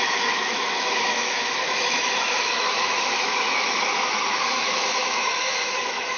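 Sydney Waratah double-deck electric train passing close by at speed: a loud rushing rumble of wheels on rail with a steady high whine, easing off slightly near the end as the last car goes by.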